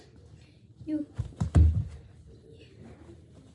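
A soccer ball kicked with a bare foot, one dull thump a little under one and a half seconds in.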